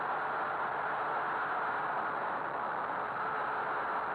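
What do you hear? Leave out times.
Syma X8C quadcopter's four motors and propellers whining steadily in flight, picked up close by the camera mounted on the drone.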